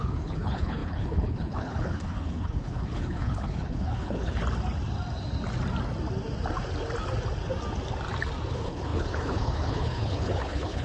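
Honda motorcycle engine idling steadily with a low, even sound.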